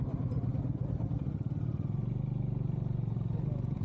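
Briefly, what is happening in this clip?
Motorcycle engine running steadily with a fast, even low beat.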